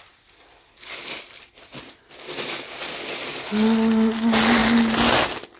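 Clear plastic poly bag around a garment crinkling and rustling as it is handled, in scattered bursts that are loudest near the end. A steady hummed note, about a second and a half long, sounds over the rustling a little past the middle.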